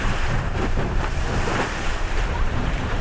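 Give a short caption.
Waves rushing and slapping past the hull of a sailing catamaran in choppy sea, with wind buffeting the microphone as a steady low rumble. Three louder surges of rushing water stand out.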